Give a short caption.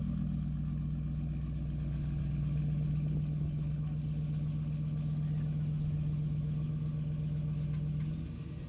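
1988 Chevrolet Caprice Classic's V8 running without catalytic converters, a loud, steady low exhaust drone with a few brief dips as the car moves slowly.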